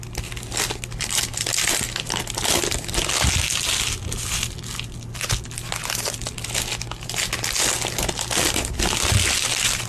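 Foil wrappers of Panini Prizm football card packs crinkling and tearing as the packs are handled and ripped open, in several spells of a second or so each with sharp crackles between.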